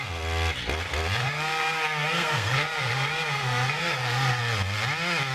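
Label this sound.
chainsaw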